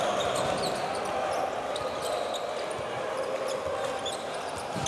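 A basketball being dribbled on a hardwood court over the steady noise of an arena crowd, with short high squeaks through it.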